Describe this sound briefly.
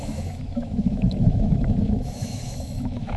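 Underwater sound through a dive camera: scuba divers' exhaled regulator bubbles hiss in bursts every few breaths over a steady low hum, with occasional sharp clicks.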